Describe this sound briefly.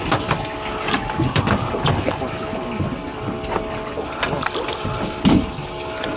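Water lapping against the hull of a drifting boat over a steady motor hum, with a few short knocks and splashes.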